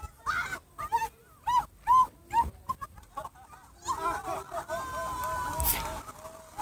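A woman's high-pitched laughing in short, quick yelps, then two long, held screams over the rushing wash of breaking surf as a wave knocks her over.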